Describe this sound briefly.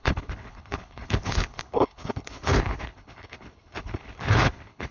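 Irregular close rustling and clicking.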